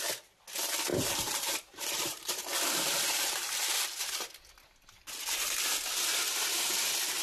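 Aluminium foil crinkling and tearing as it is peeled off a hard slab of honeycomb toffee, in several rough stretches broken by short pauses, with a knock about half a second in.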